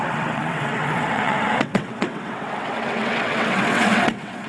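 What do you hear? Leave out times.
Aerial fireworks shells bursting overhead: about a dozen sharp bangs at irregular intervals, some in quick runs of two or three, over a steady background noise.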